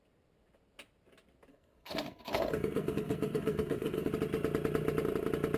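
Suzuki JR80's small two-stroke single-cylinder engine on a cold start: a few faint clicks, then it fires about two seconds in and settles at once into a steady run with a fast, even popping beat.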